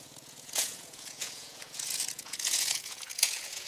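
Dry leaves and twigs crinkling and crackling in irregular bursts, densest about two to three seconds in.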